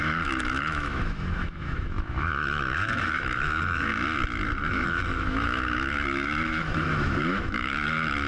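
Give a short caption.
Dirt bike engine ridden hard on a motocross track, revving up and dropping back over and over as the rider works the throttle and gears, heard loud and close from a camera mounted on the bike.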